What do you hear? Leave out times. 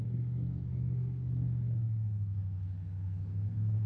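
Lifted Chevrolet Silverado's Duramax V8 turbo-diesel running loud and steady as the truck reverses and pulls away.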